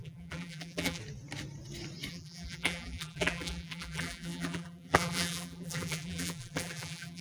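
Paper and cardboard packaging being handled: the white card insert and paper packet of a phone box rustling and scraping, with scattered light taps and clicks and the loudest rustle about four and a half seconds in.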